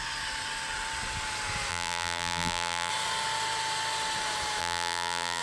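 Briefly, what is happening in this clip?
Makita chainsaw held at full speed, cutting through a thin log with a steady whine.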